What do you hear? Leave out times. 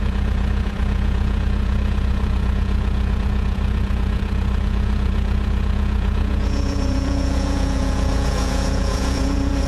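A work machine's engine idling steadily with a low, even drone.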